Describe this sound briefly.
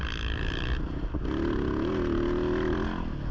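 Off-road racing motorcycle engine, heard from onboard, revving up and falling back again and again as the throttle opens and closes through the course.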